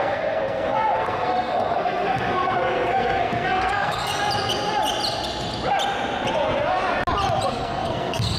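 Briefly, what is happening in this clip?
Live basketball play in a gym: a basketball bouncing on a hardwood court, with players' voices calling out, all echoing in a large hall.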